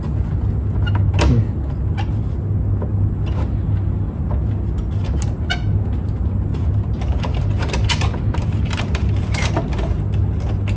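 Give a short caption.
Scattered small clicks and taps of hands handling wiring and parts inside a cassette deck.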